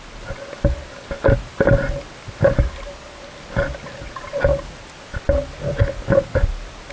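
Irregular muffled knocks and clicks heard underwater through a camera's waterproof housing, about a dozen at uneven spacing, over a faint steady hum.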